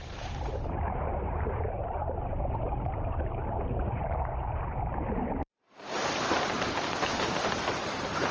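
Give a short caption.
Wind and rushing sea water around a sailing yacht under way.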